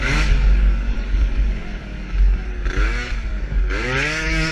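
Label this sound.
ATV engine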